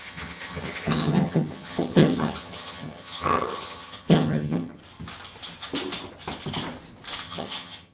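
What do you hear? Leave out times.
Plastic clicking and clacking of 3x3 speed cubes being turned and scrambled by hand, in irregular quick runs, with a voice now and then making sounds without clear words.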